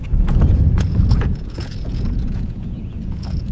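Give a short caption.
Knocks and clatter on a bass boat as a hooked bass is landed.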